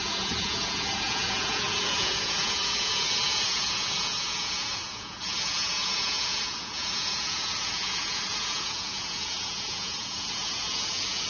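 A running 15 kW high-frequency embossing machine gives a steady hiss with a faint hum. The hiss dips briefly twice around the middle, then comes back at once.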